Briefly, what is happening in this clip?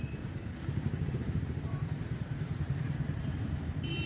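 Busy road traffic: motorcycles and other vehicles running past with a steady low rumble.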